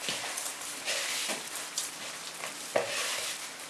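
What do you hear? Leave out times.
Soft potato gnocchi dough being kneaded by hand in a plastic mixing bowl: a faint rustle with a few soft thumps.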